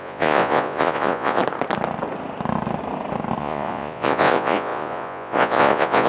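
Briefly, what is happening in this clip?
Fireworks going off: volleys of crackling bursts and pops. They fade into a short lull.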